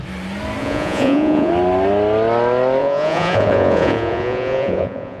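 Ferrari 488 Pista's twin-turbo V8 through a Novitec exhaust accelerating hard in a road tunnel. The pitch rises for about three seconds, dips briefly at a gear change, climbs again, then falls away.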